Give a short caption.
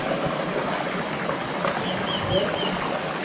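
Steady hiss like trickling water.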